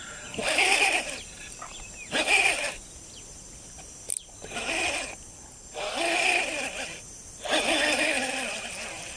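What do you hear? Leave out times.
Baitcasting reel being cranked in short bursts, about six spells of winding with pauses between them, in a stop-and-go lure retrieve.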